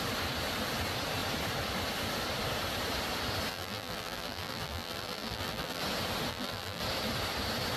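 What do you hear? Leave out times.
Steady rushing of flowing stream water, an even noise that does not change.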